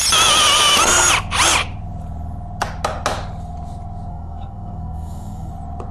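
1½-inch hole saw in a cordless drill cutting through 1/8-inch-wall steel box tube. Under half a second in, it rises to a loud, wavering high squeal for about a second as it breaks through, then stops short. A few light metallic clicks follow.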